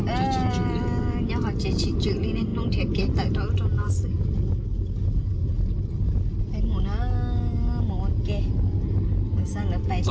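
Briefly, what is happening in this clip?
Steady low road and engine rumble inside a moving car's cabin.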